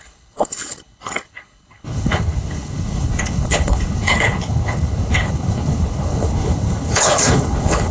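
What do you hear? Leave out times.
Scattered metallic clicks and clinks of steel hitch pins, pin chain and the wheel-kit tongue of a Priefert squeeze chute being worked by hand to set the hitch height.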